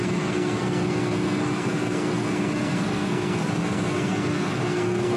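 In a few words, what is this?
crane machinery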